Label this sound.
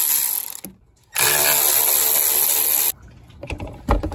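power tool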